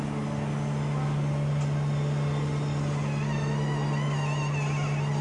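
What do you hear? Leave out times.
Steady machinery hum in a plywood mill.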